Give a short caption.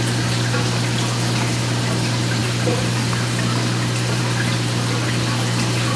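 Saltwater aquarium equipment running: a steady low hum with the trickle and drip of circulating water, dotted with faint small ticks.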